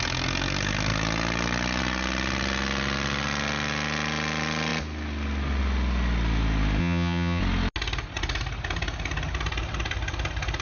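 Electric drive of a homemade model tractor pulling a spinning rotavator through sand: a steady motor whir that slowly climbs in pitch, changes abruptly about five seconds in, and breaks off for an instant past eight seconds before running on rougher.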